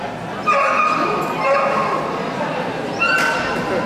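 A dog giving three high-pitched yaps, over the steady murmur of a crowded hall.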